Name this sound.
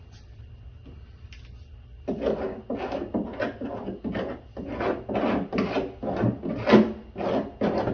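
rubbing tool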